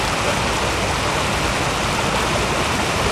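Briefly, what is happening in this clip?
Shallow stream water rushing and splashing over rocks in a small rapid, a steady unbroken flow sound.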